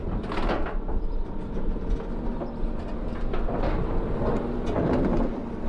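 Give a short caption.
Skid loader driving up onto a steel flatbed trailer: its engine runs under the clunks and creaks of the ramp and deck as the tyres climb.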